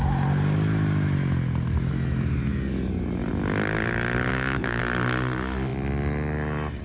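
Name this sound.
motorcycle engine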